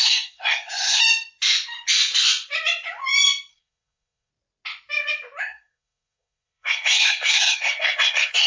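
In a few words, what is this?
parakeet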